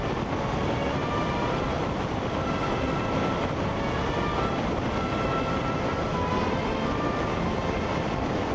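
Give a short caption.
Motorcycle riding at steady highway speed, heard from the bike itself: a constant rush of wind with engine and road noise beneath it.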